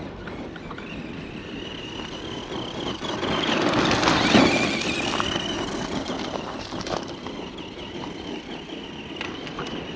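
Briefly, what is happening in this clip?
Vintage Tamiya Blackfoot 1/10 RC monster truck driving on gravel: a steady high whine from its brushed Speedworks 350 motor and gears, with tyres crunching on loose gravel.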